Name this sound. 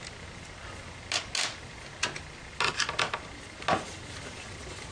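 hard drive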